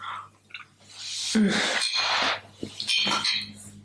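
Bone broth being sipped from a metal spoon: a soft slurp, then a long loud breathy sound about a second in, and a light clink of the spoon against the bowl about three seconds in.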